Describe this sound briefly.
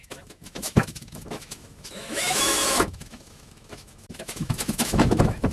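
Power drill driving screws into wooden 2x4 framing.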